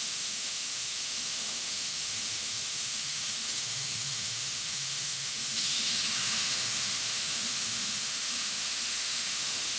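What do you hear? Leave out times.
Spice-rubbed chicken breasts sizzling in hot olive oil in a frying pan. The sizzle starts suddenly as the first breast goes in.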